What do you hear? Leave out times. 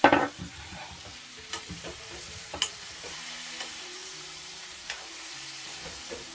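Food sizzling in a metal kadai on a gas stove while a metal spoon stirs it, scraping and knocking against the pan a few times.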